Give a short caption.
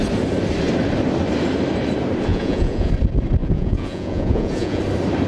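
A BNSF freight train rolling past, its cars' wheels clacking over the rail joints with a steady loud rumble.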